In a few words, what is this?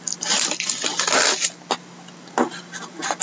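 plastic wrap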